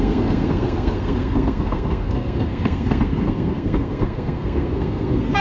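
Train hauled by a diesel locomotive rolling into the station: a steady low engine rumble with the wagons running over the rails and scattered knocks, and a short high-pitched tone near the end.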